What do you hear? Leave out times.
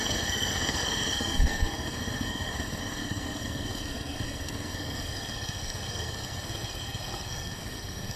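Quad bike engines idling steadily.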